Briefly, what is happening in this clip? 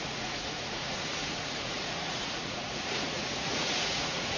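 Steady rush of churning water from a cruise ship's thrusters pushing the ship in against the pier while docking, with wind buffeting the microphone.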